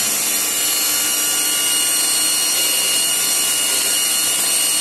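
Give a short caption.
Morbidelli Author 427S CNC router machining a wood panel: the spindle runs with a steady high whine over a loud, even machine noise.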